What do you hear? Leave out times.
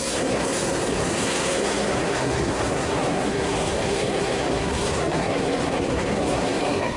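Freight train cars, covered hoppers and boxcars, rolling past close by: a steady rumble of steel wheels on rail with irregular clicks over the rail joints.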